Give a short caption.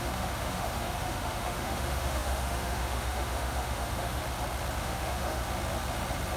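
Fiat 640 tractor's four-cylinder diesel engine running steadily under load, driving a wheat thresher through its PTO shaft, together with the thresher running. A low engine rumble sits under a steady rushing noise from the machine, unchanged throughout.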